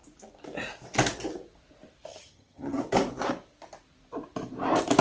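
Small knife cutting and scraping through the adhesive tape sealing a cardboard gift box while the box is handled: a few short scrapes and rustles with pauses between.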